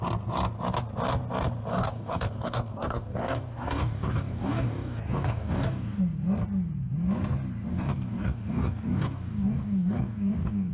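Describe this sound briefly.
Mercedes-Benz W204 C-Class engine revved in place over and over.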